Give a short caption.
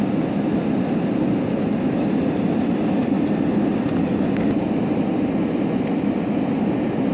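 Steady low rush of airliner cabin noise during the descent to land.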